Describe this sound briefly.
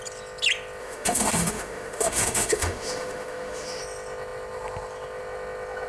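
Budgies moving in a nest box.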